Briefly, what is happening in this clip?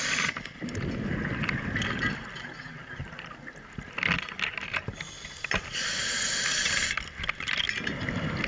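Scuba diver breathing through a regulator underwater.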